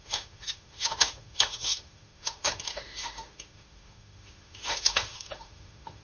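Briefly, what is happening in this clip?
Light, irregular metallic clicks and taps of parts and hand tools being handled while a rocker box is fitted over the push rods on a motorcycle cylinder head.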